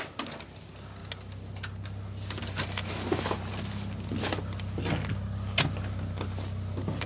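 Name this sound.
footsteps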